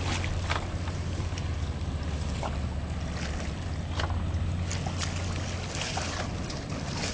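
A boat's engine running with a steady low hum, with brief splashes as a hooked leopard shark thrashes at the surface beside the hull.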